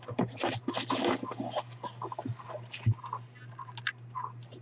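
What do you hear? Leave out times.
Small cardboard box being opened and its contents handled.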